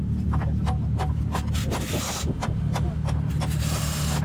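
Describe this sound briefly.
Hand-tool repair work on a side-by-side's front end: scattered sharp clicks and scraping, with two short bursts of hiss, over a steady low engine hum.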